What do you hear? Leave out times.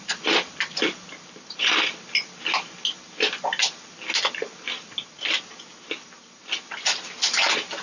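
Crunchy chewing of Flamin' Hot Cheetos.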